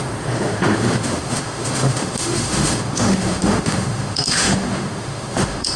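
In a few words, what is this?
murmuring voices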